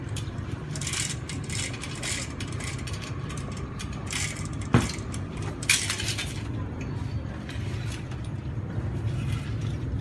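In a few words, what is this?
street ambience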